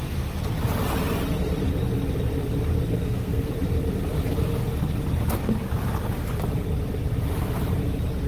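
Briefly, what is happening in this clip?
A 2015 Kia Sportage's 2.4-litre four-cylinder engine idling steadily.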